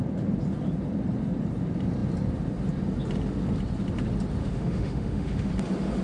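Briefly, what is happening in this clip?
Steady low rumble in the cabin of an Airbus A319-111 slowing on the runway after landing and turning off onto the taxiway: its CFM56 engines running and the landing gear rolling over the pavement.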